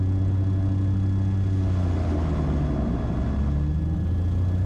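Cessna 340's twin piston engines running steadily at run-up power during a magneto check, with the right magneto switched off. The drone wavers and shifts slightly in pitch about two seconds in.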